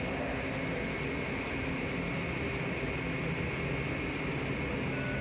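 Washington Metro subway train standing in the station, its air-conditioning and electrical equipment running as a steady hum with a thin high whine over it.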